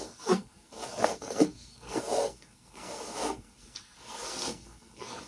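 Hair being detangled: a run of short rasping strokes pulled through tangled hair, about one a second.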